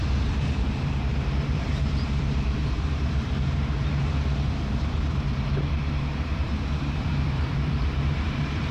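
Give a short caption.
Boeing 787-8 airliner's Rolls-Royce Trent 1000 turbofans running at taxi power: a steady low drone with engine hiss above it as the jet taxis past.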